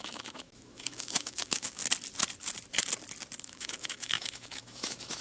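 Crispy garlic fried chicken crunching, bitten and chewed close to the microphone: a dense run of sharp crackles.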